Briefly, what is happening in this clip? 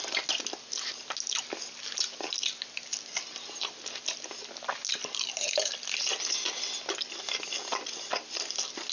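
Close-miked chewing and biting of sauce-covered buffalo chicken wings: a steady run of wet mouth clicks and smacks as meat is pulled off the bone.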